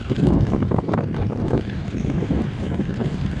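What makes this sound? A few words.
wind noise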